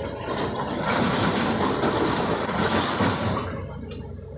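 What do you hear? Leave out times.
Excavators working broken stone: diesel engines running under a continuous metallic clanking and hammering on rock.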